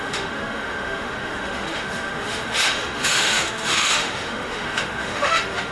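A few short scrapes and rubs of steel bars and parts of a fabricated table frame being handled and fitted, over a steady shop hum.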